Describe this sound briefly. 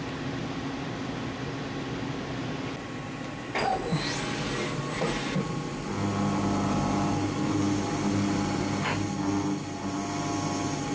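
Hurco 5-axis CNC machining center running its program: a steady machine hum broken by clicks and short mechanical whirs as the axes move.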